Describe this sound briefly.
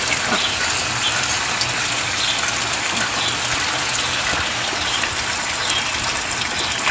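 Rouen ducks dabbling and splashing in a shallow pond as they hunt goldfish, over a faint steady background with many short high chirps.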